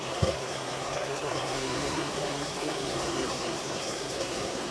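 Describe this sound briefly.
Small electric motor driving a miniature wheat thresher, running steadily with a whine whose pitch sags slightly now and then.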